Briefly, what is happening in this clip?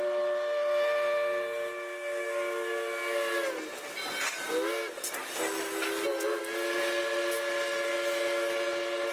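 A locomotive horn sounding a chord of several notes over a passing train.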